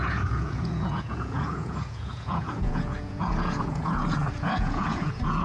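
Two small dogs growling at each other in play as they tug a stick between them, in repeated short bursts.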